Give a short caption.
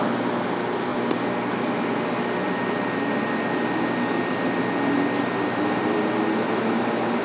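G&L 52-inch vertical turret lathe running with its table spinning: a steady mechanical hum.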